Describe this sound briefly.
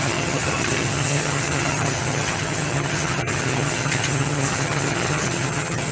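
Air rowing machine's fan flywheel whirring steadily as someone rows on it.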